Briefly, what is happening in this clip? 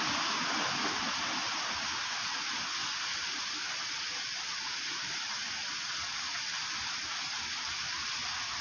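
Steady rush of water from a small artificial rock waterfall spilling into a garden pond.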